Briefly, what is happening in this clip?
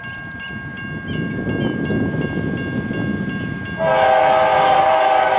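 CSX GE AC44CW diesel locomotive approaching, its engine rumble growing louder.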